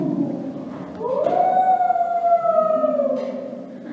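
A single long howling call begins about a second in. It rises in pitch, holds, then slides slowly down over about two seconds before fading.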